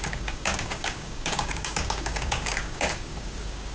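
Computer keyboard typing: a quick, irregular run of key clicks, with one louder keystroke about two and a half seconds in.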